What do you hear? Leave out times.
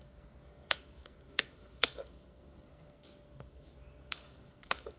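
A toddler clicking its tongue: about a dozen sharp clicks at uneven intervals, with quiet in between.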